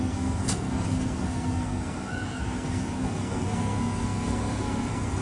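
Tatra T3SUCS tram heard from inside the passenger cabin as it rolls slowly: a steady low running hum with a faint high whine above it, and one sharp click about half a second in.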